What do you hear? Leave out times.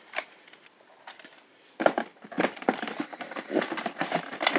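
Plastic and cardboard toy packaging crinkling and clattering as a plastic Buzz Lightyear action figure is handled and pushed into its window box.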